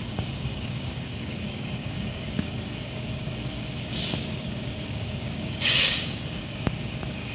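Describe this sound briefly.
Steady industrial background: machinery running with a low rumble and a thin steady high whine.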